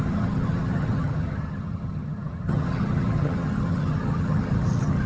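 A steady low hum over background hiss; it dips slightly about two seconds in and steps back up just before three seconds.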